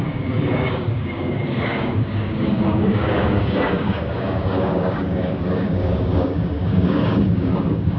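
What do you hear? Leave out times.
Twin-engine jet airliner flying low overhead, its engines making a steady, continuous rumble with a thin high whine.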